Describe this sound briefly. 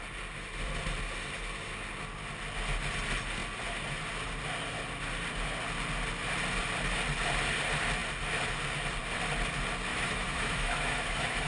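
Yamaha WR125's single-cylinder four-stroke engine running at road speed, with wind rushing over the microphone; the sound grows steadily louder across the stretch.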